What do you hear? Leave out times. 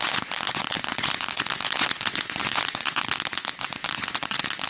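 Howler Fountain consumer firework fountain burning.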